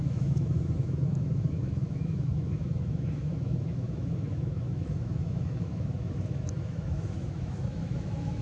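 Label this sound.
engine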